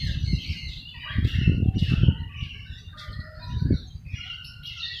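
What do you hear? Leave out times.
Many birds chirping and calling without pause, a busy chorus of short high calls.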